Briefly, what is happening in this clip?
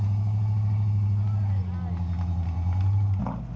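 Jeep rock crawler's engine pulling steadily at low revs while crawling up a rock slab.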